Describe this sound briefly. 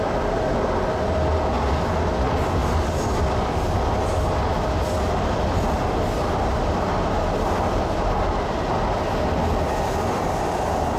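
Docklands Light Railway train running.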